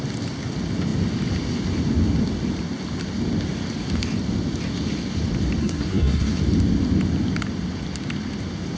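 Thunder rumbling, swelling twice, over steady rain, with a few sharp ticks scattered through.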